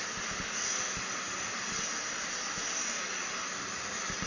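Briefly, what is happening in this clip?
Gravity-fed spray gun spraying top coat.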